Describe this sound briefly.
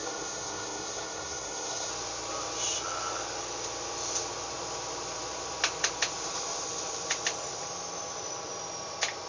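Diesel railcar running along the line, heard from inside.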